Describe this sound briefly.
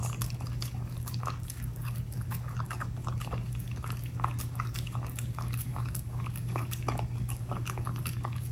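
A dog eating from a hand-held stainless steel bowl: a steady run of small chewing and biting clicks, over a low steady hum.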